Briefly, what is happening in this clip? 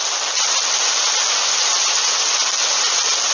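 Steady rain hissing down.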